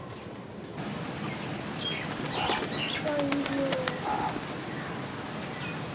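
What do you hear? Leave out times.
Birds chirping and calling over a quiet outdoor background.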